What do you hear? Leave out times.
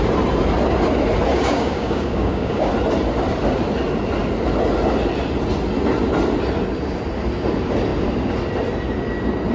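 A New York City Subway R62 train on the 3 line pulling out of an underground station: a steady rumble of wheels and running gear with scattered rail clicks, slowly fading as the train moves away.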